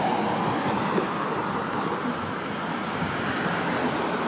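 Ford F-150 pickup truck driving past on the street, its tyre and engine noise loudest in the first second, over a steady rush of wind on the microphone.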